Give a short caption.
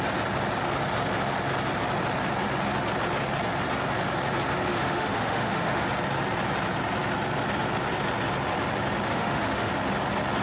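Heavy diesel engine of the Sakai ER501F road reclaimer running steadily, heard up close from its engine deck beside the exhaust stack.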